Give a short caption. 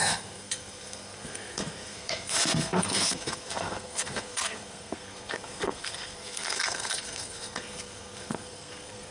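Small hammer tapping a seal-driving mandrel to press valve stem seals onto the valve guides of a VAZ-2111 8-valve cylinder head, in short bursts of three or four sharp taps per seal.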